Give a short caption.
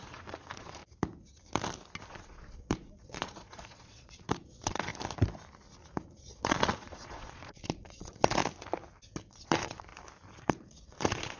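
Blocks of plain gym chalk crushed and crumbled between the hands, breaking into flakes and powder with irregular crisp crunches and crackles, some sharper and louder than others.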